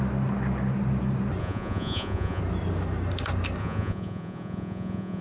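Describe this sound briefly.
A steady low hum from the trawler's engine under way.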